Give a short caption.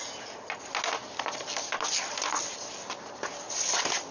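Hockey stick and pucks on a plastic shooting pad: the blade scraping across the pad and sharp clacks as pucks are struck, many times over with short pauses between.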